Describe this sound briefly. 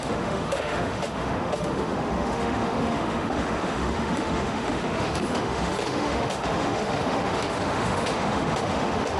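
Passenger train rolling slowly past: coach wheels clicking over rail joints with a steady rumble of wheels on rail.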